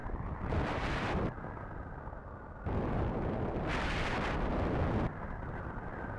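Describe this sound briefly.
Yamaha Byson motorcycle running as it is ridden, with heavy wind buffeting on the action camera's microphone.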